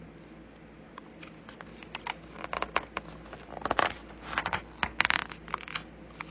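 Paper page of a softcover book being turned and pressed flat by hand: a series of rustles and crinkles, loudest about three and a half and four and a half seconds in.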